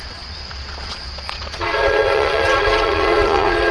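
Diesel locomotive's air horn sounding a steady multi-note chord, starting about two seconds in and still held at the end, as the train approaches.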